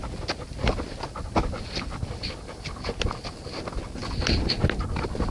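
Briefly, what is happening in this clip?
Horse grazing close by, tearing and cropping grass with its teeth: irregular crisp rips and crunches.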